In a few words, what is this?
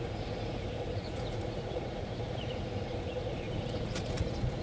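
insects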